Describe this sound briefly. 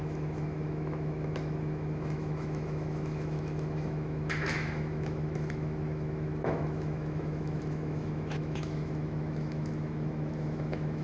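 A steady low mechanical hum throughout, with occasional scrapes and knocks as a cardboard product box is handled and opened.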